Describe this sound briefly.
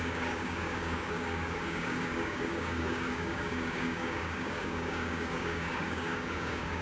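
Loaded iron-ore hopper wagons rolling past, a steady rumble and rush of steel wheels on the rails.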